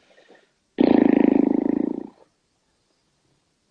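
A man's voice making a loud, rough growling groan, about a second and a half long, starting abruptly about a second in.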